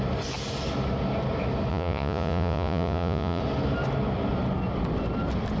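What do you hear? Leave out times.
Steady low engine rumble.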